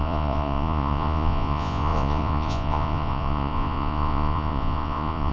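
Tram running along the track with a steady low rumble, and a couple of short high squeaks about one and a half to two and a half seconds in.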